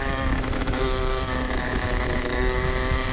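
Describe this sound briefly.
Yamaha F1ZR's 110 cc two-stroke single-cylinder engine pulling through the gears. The pitch climbs in each gear and drops sharply at each shift.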